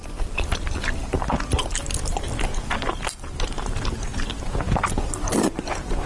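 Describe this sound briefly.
Close-miked chewing and biting of soft, wet food from a bowl of spicy malatang soup, with many short mouth clicks.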